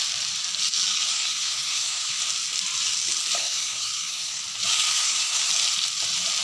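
Banana slices sizzling as they fry in ghee in a nonstick pan, turned with a wooden spatula. The sizzle is a steady hiss that gets louder about four and a half seconds in.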